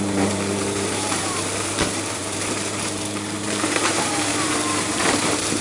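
Bissell upright vacuum cleaner running steadily, a motor hum under a strong high rush of air, as it sucks confetti and sequins off a rug with scattered ticks and rattles of the pieces going up.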